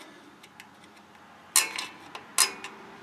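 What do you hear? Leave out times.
Star-wheel adjuster of a 1967 Mustang rear drum brake being turned notch by notch with a thin tool: a series of sharp metallic clicks at irregular intervals, some ringing briefly.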